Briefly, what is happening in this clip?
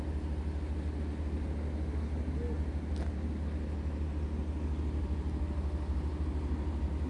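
A steady low engine drone, holding one even pitch throughout.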